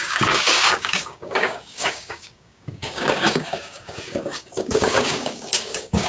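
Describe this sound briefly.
Cardboard box being handled on a table: irregular rustling and scraping of cardboard as it is turned over and its flaps opened.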